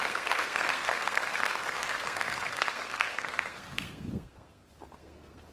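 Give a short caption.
Audience applauding.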